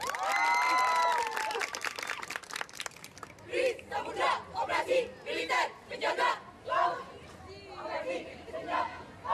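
Drill team shouting in unison: a long drawn-out group yell about half a second in, over a rapid run of sharp stamps and slaps, then a series of short shouted chant lines.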